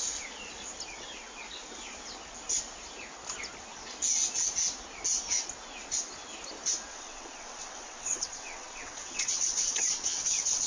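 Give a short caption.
Birds chirping in scattered clusters of short, high notes over a steady outdoor hiss.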